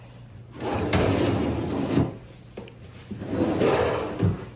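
Wooden dresser drawers sliding open and shut twice, each a sliding rub of a second or so with a knock as the drawer stops.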